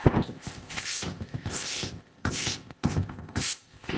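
Stiff-bristled hand brush swept across a sheet of plywood in short strokes, several quick swishes about a second apart, with a few light knocks of wood.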